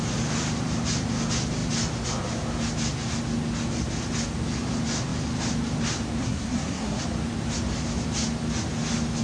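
Watercolor brush strokes on textured watercolor paper: short, faint scratchy swishes, a few a second and unevenly spaced, over a steady low hum.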